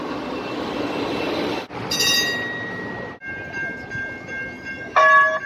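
Light rail and transit vehicle warning sounds in quick succession: a steady rushing noise, then about two seconds in a train bell struck once and ringing on. After a cut, a held ringing bell tone, with a short loud horn honk near the end.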